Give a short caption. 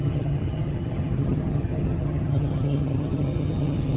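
Steady engine and road rumble of a vehicle cruising along a highway.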